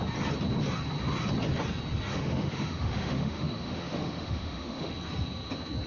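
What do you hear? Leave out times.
Children's roller coaster cars rumbling and clattering along their steel track, with a steady high whine.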